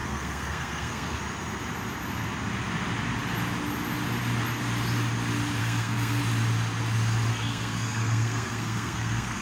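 Steady road traffic noise, with a low engine hum that builds about three and a half seconds in and eases near the end as a vehicle passes.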